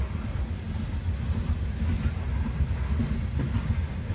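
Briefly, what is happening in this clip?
Freight train of high-sided open-top gondola cars rolling past close by: a steady low rumble of steel wheels on rail, with scattered faint clicks.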